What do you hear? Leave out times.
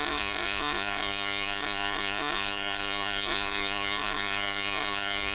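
Steady electrical hum with many overtones over a faint hiss.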